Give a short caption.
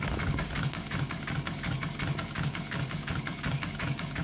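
Stuart Turner half beam model steam engine running fast and steadily, its exhaust and moving parts beating in a quick, even rhythm. A couple of low thumps late on.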